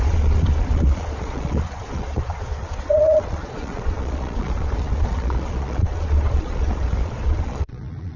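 Floodwater running and trickling in a flooded street, over a low rumble with a few thumps. A short, loud single-pitched beep about two and a half seconds in, and a sharp click a few seconds later.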